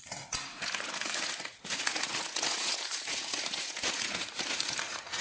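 Plastic instant-noodle packet crinkling and rustling as it is handled and opened by hand, in irregular crackly bursts with a brief lull about one and a half seconds in.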